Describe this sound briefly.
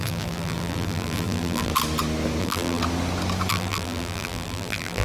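Straight-pull bolt of a 1889 Schmidt-Rubin rifle being worked: a few sharp metallic clicks.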